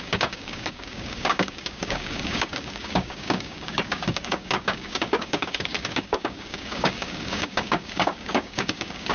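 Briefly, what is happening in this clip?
Hailstones striking a vehicle's windshield and roof, heard from inside the cab: a dense, irregular hail of sharp knocks over the steady hiss of heavy rain.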